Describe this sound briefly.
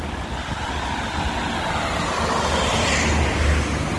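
A small car driving past at close range.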